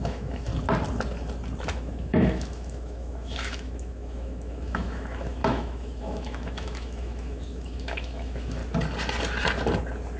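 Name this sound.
spoon and pot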